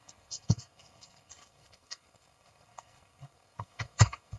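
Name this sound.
paper handling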